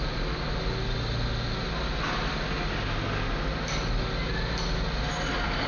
太麻里街74-78號, Tavualje St., Taimali Township - Construction sound
Construction sound, Demolition of the house, Small town street
Binaural recordings, Sony PCM D100+ Soundman OKM II